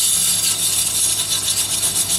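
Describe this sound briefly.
Angle grinder with a grinding disc grinding cast iron inside a tractor transmission housing: a steady hiss of disc on metal over the motor's hum.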